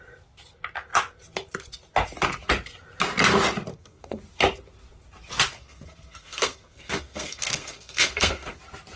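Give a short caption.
Plastic ink pad cases being snapped shut, handled and set down on a craft mat.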